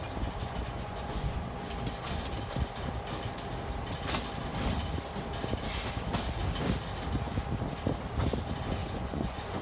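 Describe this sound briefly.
Diesel locomotive running along the track, heard from its front platform: a steady engine rumble with the wheels clicking over rail joints.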